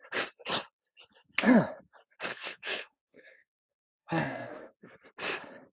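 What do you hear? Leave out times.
A man's sharp, hissing exhalations timed to his punches, knees and kicks during a kickboxing combination: about a dozen short bursts of breath.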